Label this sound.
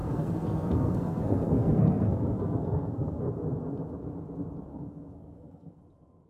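thunder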